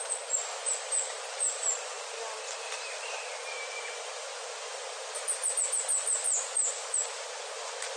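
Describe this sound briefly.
Golden-rumped flowerpecker calling: rapid series of very high, thin "tzee" notes, each sliding slightly down in pitch.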